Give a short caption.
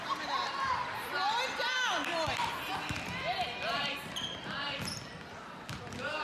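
A basketball being dribbled and bouncing on a hardwood gym floor during a youth game, with voices from players and the sideline ringing through the large gym.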